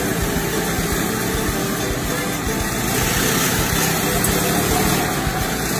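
Engines of several off-road buggies running as the buggies pull out one after another and drive past, a steady low rumble throughout.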